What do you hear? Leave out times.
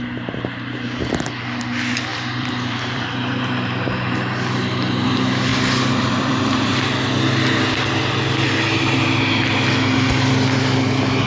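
Boat motor running with a steady low hum under the rush of water and wind, the whole sound growing gradually louder.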